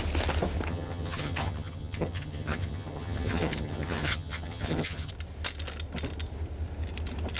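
Talgo Avril trainset rolling slowly past on the rails, its wheels giving many irregular clicks and a few short squeaks over a steady low rumble.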